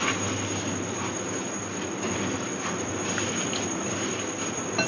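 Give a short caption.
Soft squishing of a hand kneading boiled rice, mashed boiled potato and soaked bread in a glass bowl, with a few faint clicks, under a steady high-pitched whine.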